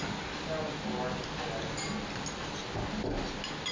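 Cutlery clinking against a plate, one sharp ringing clink at the start, then a dull knock a little after three seconds and a few light clicks, over faint conversation in the background.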